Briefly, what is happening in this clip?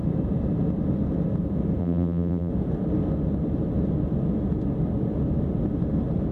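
Jet airliner cabin noise during the climb after takeoff: a steady engine and airflow rumble heard from inside the cabin.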